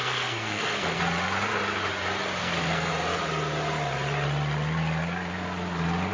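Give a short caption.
Off-road trial 4x4 engine revving under load, its pitch wavering up and down as the vehicle climbs.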